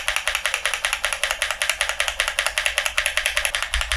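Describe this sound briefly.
A lubed Gazzew Boba U4T tactile switch in a Tofu65 mechanical keyboard, its Z key pressed over and over.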